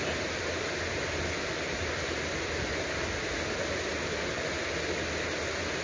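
Steady rush of river water pouring over a low concrete weir in whitewater rapids.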